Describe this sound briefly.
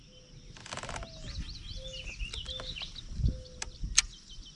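Outdoor ambience with small birds chirping in short, scattered phrases over a steady low rumble. A few sharp knocks.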